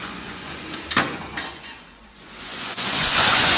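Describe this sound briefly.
A load of mixed scrap metal sliding off a tipping dump-truck bed.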